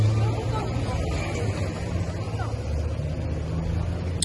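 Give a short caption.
City street traffic.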